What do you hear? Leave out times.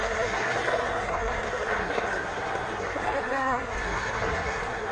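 Office chair casters rolling fast over asphalt while the chair is towed behind a golf cart, mixed with wind noise.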